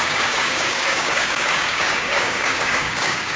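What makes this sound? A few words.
applause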